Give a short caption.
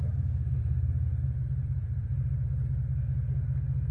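Third-generation Toyota 4Runner's engine running at low revs as it crawls slowly over rocks: a steady low rumble.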